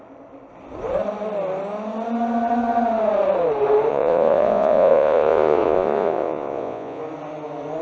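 FPV quadcopter's electric motors and propellers heard from its onboard camera. A faint steady hum, then about a second and a half in the throttle comes up for takeoff and a buzzing whine rises, its pitch wavering up and down with the throttle. It drops quieter near the end, then climbs again.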